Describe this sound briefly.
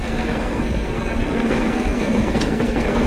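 Mountain bike riding.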